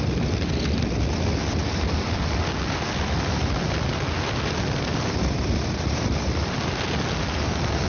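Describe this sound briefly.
Motorboat under way: a steady low engine hum under loud wind rushing over the microphone.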